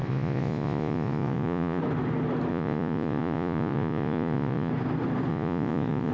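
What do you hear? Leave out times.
Airliner cabin noise in level flight.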